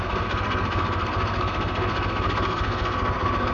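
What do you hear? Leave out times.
Small tractor's engine running steadily with an even, rapid knocking pulse and a held whine.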